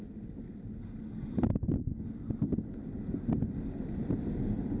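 Low rumble of tyre and wind noise inside an electric Tesla driven at speed, with no engine sound, and a cluster of sharp knocks and thumps about one and a half seconds in.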